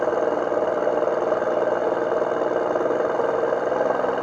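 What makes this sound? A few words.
engine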